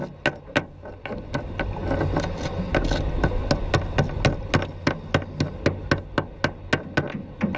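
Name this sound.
metal tapping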